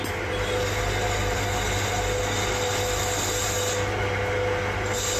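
Steady mechanical running noise: an even hiss over a low hum, with a faint steady tone through it. The highest part of the hiss drops out for about a second a little past the middle.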